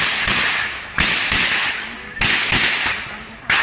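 Glock 17 Gen 4 9mm pistol firing seven shots, mostly in quick pairs (double taps), with about a second between pairs and a single shot near the end. Each shot is sharp and leaves a ringing tail.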